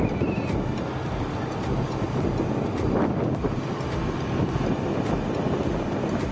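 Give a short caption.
Wind buffeting the microphone on a moving motorcycle, mixed with the bike's engine and road noise.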